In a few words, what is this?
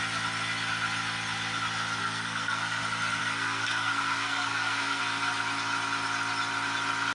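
machine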